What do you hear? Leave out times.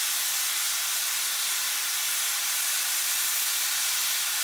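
NSW C38 class steam locomotive 3801 venting steam at track level.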